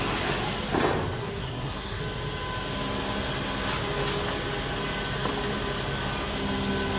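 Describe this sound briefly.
Volvo long-reach demolition excavator running with a steady engine drone and high steady tones, and a few sharp knocks and crashes as concrete is broken off a building being demolished.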